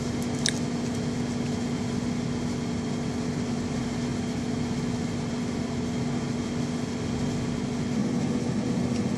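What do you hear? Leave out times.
Steady machinery hum.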